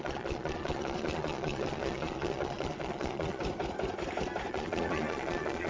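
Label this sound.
engine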